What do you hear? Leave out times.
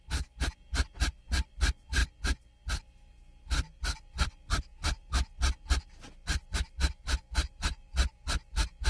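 Handheld tufting gun firing yarn into taut primary tufting cloth stretched on a frame.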